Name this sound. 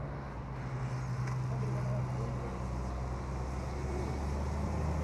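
vehicle engine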